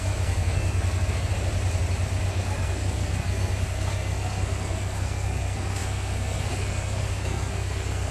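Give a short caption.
Mitsubishi Fuso 8DC9 V8 diesel engine of a transit mixer truck running steadily, with a deep, even rumble.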